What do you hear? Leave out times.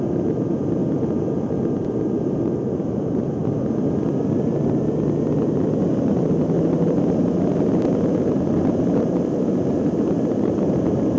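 Model airplane's motor and propeller running with a steady high whine at full throttle.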